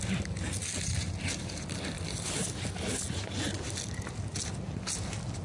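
Hand pruning saw rasping through the trunk of a small spruce in short, uneven strokes; faint.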